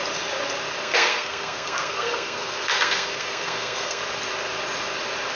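A wrench clinking against metal while the starter motor cable bracket is fitted and tightened under the car: one sharp clink about half a second in and a short cluster of smaller clicks around three seconds, over a steady workshop hum.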